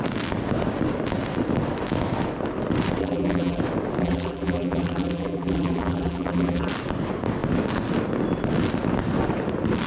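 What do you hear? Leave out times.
Fireworks going off overhead.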